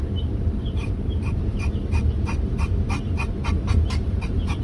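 Paintbrush scrubbing back and forth in short quick strokes, about four a second, against the plastic side of a model boxcar, working damp gouache weathering paint back off.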